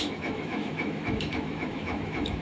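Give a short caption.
Chewing and lip-smacking of a person eating rice and curry with her fingers, with sharp mouth clicks scattered throughout, over a steady background hum.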